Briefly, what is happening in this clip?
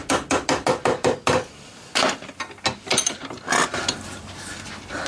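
Mallet blows on a copper boiler plate clamped over a former in a vice, flanging its outer edge.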